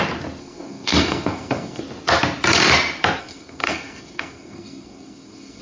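A quick series of sharp knocks and clatters, about seven in all, as things are handled and set down. A couple of the knocks are followed by a brief scrape. The knocking stops about four and a half seconds in.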